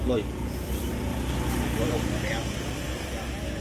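A low, steady engine rumble from a motor vehicle running, with faint speech over it.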